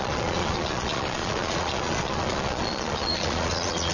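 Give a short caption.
Steady rain falling on papaya and banana leaves.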